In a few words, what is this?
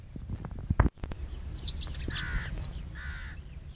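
crow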